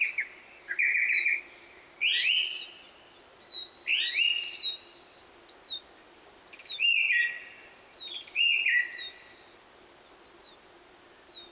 Lithuania, from the abandoned railway
biking on the abandoned railway, in the forest